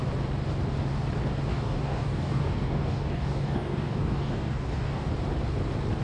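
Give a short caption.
Suzuki M109R's 1783 cc V-twin engine running steadily at cruising speed, a constant low engine note under wind noise on the microphone.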